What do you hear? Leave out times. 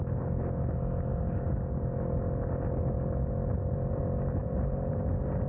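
Motorcycle engine running steadily at highway cruising speed, a constant hum over wind and the hiss of tyres on a wet road.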